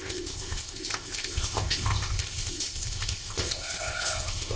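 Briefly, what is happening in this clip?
Dried yellowstripe scad frying in a shallow layer of oil in a wok on low heat: a steady sizzling hiss with many small crackles.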